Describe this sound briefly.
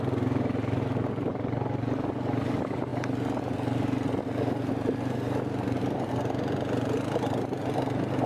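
Quad (ATV) engine running steadily while riding.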